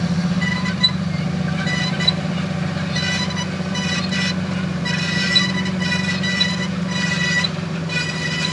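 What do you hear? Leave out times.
John Deere tractor engine running steadily under load as it pulls a cultivator drill through stubble.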